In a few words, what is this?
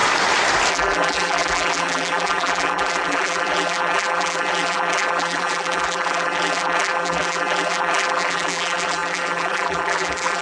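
audience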